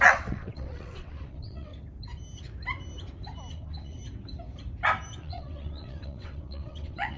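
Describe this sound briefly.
Dog barking in short, sharp yaps.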